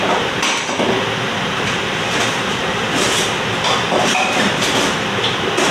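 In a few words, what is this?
knocking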